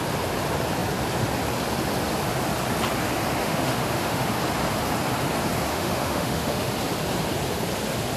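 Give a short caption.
Valley stream running steadily: an even, unbroken rush of water.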